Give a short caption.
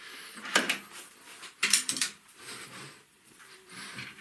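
Handling noise at a metal lathe: a few sharp knocks and clunks.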